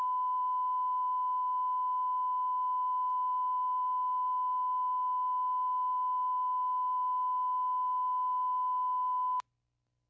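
Steady 1 kHz line-up tone, the audio reference that accompanies colour bars at the head of a broadcast videotape for setting levels. It is a single unwavering pure tone that cuts off abruptly just before the end.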